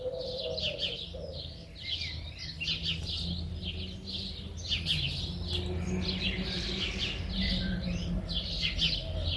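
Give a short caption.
Many birds chirping in quick, continuous calls over a steady low hum.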